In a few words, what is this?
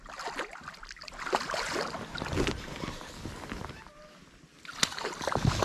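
water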